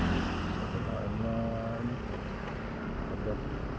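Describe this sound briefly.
Street traffic and motorbike engines running steadily, with voices in the background.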